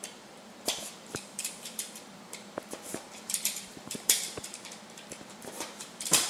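Small white cardboard box being handled and opened by hand: scattered light clicks and taps, then two louder rustling scrapes near the end, the second the loudest.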